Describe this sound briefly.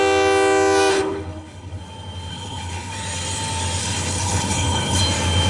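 Two EMD SD40-2 diesel locomotives with 16-cylinder engines rolling past close by, their engines giving a steady low rumble.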